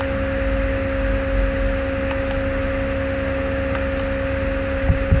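Steady electrical hum on a desktop microphone recording, two even tones held throughout, with a few faint mouse clicks and two soft thumps a little after four and a half seconds in.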